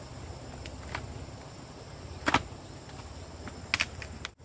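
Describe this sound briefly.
Steady high drone of insects, with a scatter of brief louder noises.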